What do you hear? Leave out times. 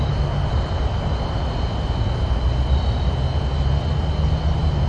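A steady, high, thin insect trill, likely crickets, runs over a low distant engine drone.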